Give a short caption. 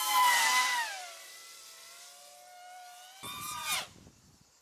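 Realacc X210 FPV racing quadcopter's brushless motors and propellers whining as it flies past.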